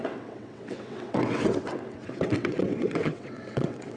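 Handling noise from a small plastic toy figure: a series of sharp clicks and knocks as it is worked free and set down on a wooden tabletop.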